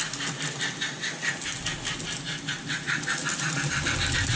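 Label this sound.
model train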